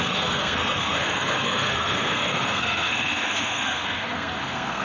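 Homemade used-oil burner stove running with forced air from its blower: a steady rushing roar of fan and flame, the fire burning strong now that the burner has heated up.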